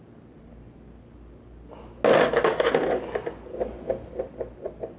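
Close handling noise from hands: a sudden burst of crackling rustle about two seconds in, then a run of light clicks, about four or five a second, that fades away.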